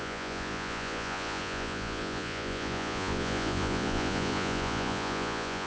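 Small sea waves breaking and washing up the sand at the water's edge, a steady wash that swells louder for a couple of seconds about three seconds in.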